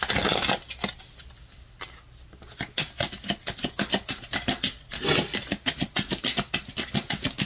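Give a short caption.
A deck of angel oracle cards being shuffled by hand.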